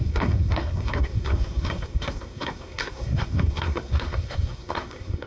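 Peeled cassava root pushed over a stainless-steel mandoline slicer blade, each stroke a short scraping slice, about three strokes a second, as thin chips are cut.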